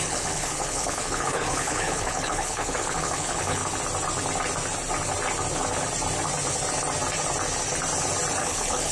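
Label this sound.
curry boiling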